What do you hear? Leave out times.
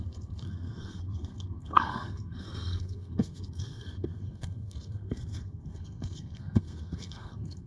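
Eating by hand: wet chewing and the squish of fingers mixing rice and dal on a steel plate, with many small clicks and a few sharper ones.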